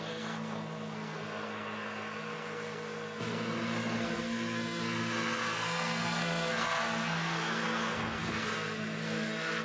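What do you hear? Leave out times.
A small hovercraft's engine and fan running as it skims across lake ice: a steady engine note under a rush of air.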